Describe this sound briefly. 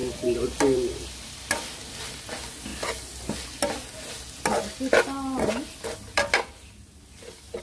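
Metal spatula scraping and knocking against a wok as pieces of eel are stir-fried, with the food sizzling in the hot pan.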